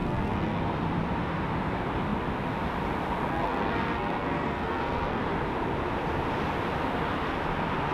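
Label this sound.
jet engine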